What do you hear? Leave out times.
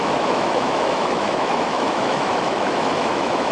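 Shallow river running over rocks, a steady rush of water.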